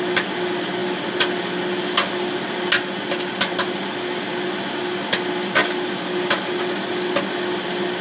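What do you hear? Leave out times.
Microwave oven running with a steady hum while the kernels in a bag of microwave popcorn pop.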